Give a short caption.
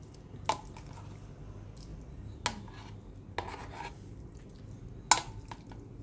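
Dog food being knocked and scraped out of a tin can into a stainless steel bowl: scattered metal clinks and knocks.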